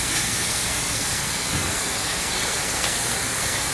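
Steady rushing noise of grain pouring out of a trailer into a receiving-pit grate, over a low machinery hum. A brief low thump comes a little before the middle.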